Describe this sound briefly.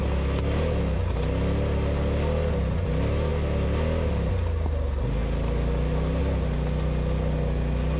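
Polaris RZR Pro XP's turbocharged twin-cylinder engine heard from inside the cab as the side-by-side drives over sand dunes, the revs rising and falling repeatedly as the throttle comes on and off.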